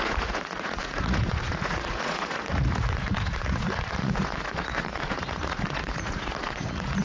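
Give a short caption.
Steady rain falling on a fabric umbrella held close overhead: a dense hiss of many small drop hits.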